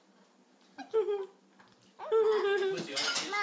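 A young child's wordless, high-pitched vocalising: a short sound about half a second in, then a longer drawn-out call whose pitch wavers and falls over the last half. A light clink of cutlery at the start.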